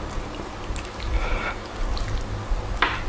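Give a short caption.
A person chewing a mouthful of food, with soft wet mouth clicks and smacks.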